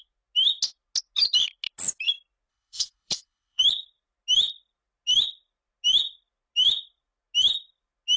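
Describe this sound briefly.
Common redstart calling.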